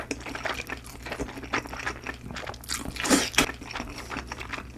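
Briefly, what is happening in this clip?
Close-miked eating.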